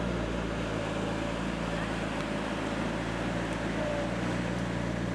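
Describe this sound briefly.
Supercar engines: revs rise and fall a few times.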